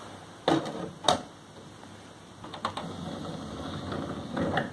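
The disc tray mechanism of a Sony CMT-DX2D mini hi-fi: two sharp clicks about a second in, then the tray's motor and gears running for a couple of seconds, with a few lighter clicks, as a disc is loaded.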